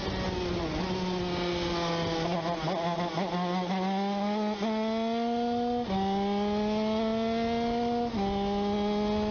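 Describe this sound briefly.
125cc TM shifter kart's two-stroke engine at full throttle, its pitch climbing in each gear and dropping sharply at each of several upshifts.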